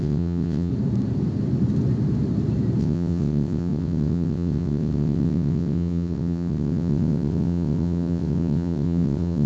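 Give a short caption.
Steady low rumble of cabin noise inside a jet airliner in cruise flight above the clouds, unchanging throughout.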